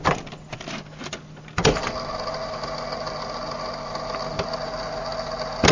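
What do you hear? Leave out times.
A few light clicks and knocks.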